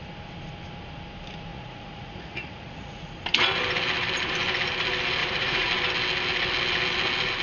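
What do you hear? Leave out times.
Drill press running.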